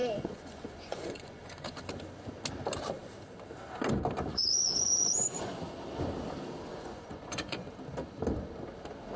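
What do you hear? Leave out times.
Scattered clicks and knocks.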